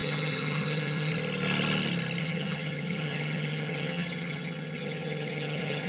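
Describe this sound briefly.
Ferrari 430 Scuderia's warmed-up 4.3-litre V8 running at low revs as the car creeps into the garage.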